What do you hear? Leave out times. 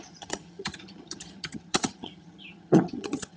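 Typing on a computer keyboard: a run of irregular key clicks as a line of text is entered.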